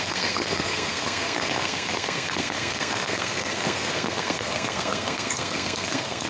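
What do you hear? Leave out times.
Steady heavy rain falling on wet pavement and grass, with many small sharp drop hits.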